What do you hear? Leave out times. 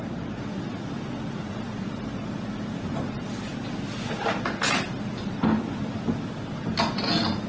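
Wooden clamps and brace stock knocking and clicking against the wood as clamps are set on a guitar plate's braces: scattered sharp knocks in small clusters.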